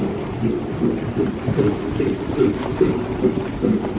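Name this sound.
rumble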